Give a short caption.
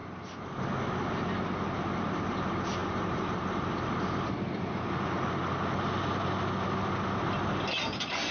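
Diesel locomotive engine idling steadily.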